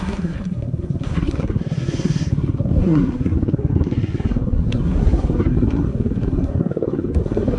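A motor running steadily with a fast, even pulsing beat, with a few light rustles and knocks over it.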